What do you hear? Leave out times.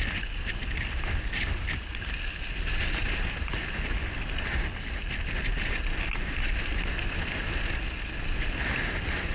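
Mountain bike rolling fast down a loose rocky gravel trail: steady wind rumble on the microphone, tyres crunching over stones, and sharp knocks and rattles as the bike hits rocks a few times.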